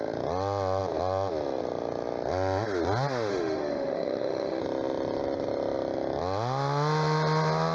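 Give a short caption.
45 cc two-stroke chainsaw (MTX 4540, full-chisel chain) cutting through a birch log at full throttle, its pitch dipping now and then under load.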